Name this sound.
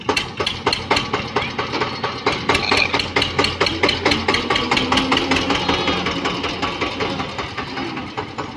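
tractor engine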